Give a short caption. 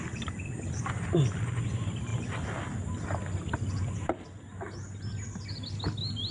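Machete chopping into a young green coconut's husk and shell.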